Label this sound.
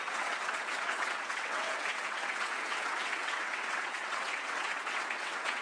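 applause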